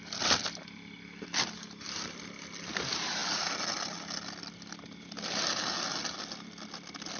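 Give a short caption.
Plastic sack liner and woven polypropylene fertilizer bag rustling and crinkling as they are handled, in repeated swells.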